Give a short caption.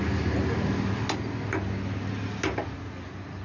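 A motor vehicle on the road.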